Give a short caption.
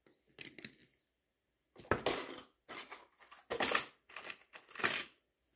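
Small metal watchmaking tools and parts being handled and set down on a bench: scattered light clicks and clinks.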